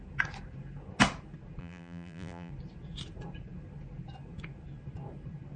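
A few sharp clicks and taps of eggshell as eggs are separated by hand over a stainless steel bowl, the loudest a little under one and a half seconds in, followed by a few fainter ticks.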